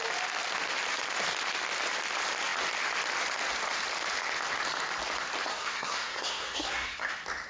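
Audience applauding, a dense patter of many hands clapping, which thins out and dies away over the last couple of seconds.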